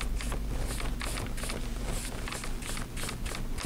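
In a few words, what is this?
paintbrush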